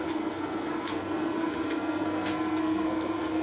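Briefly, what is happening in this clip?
Double-decker bus running along at a steady pace, heard inside the upper deck.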